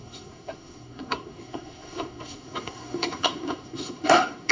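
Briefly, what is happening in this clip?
Small metallic clicks and ticks from hand tools working a nut and ring terminal onto a golf cart battery terminal post, broken by a handful of louder sharp clacks.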